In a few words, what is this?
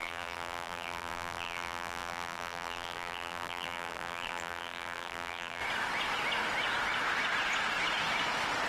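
bird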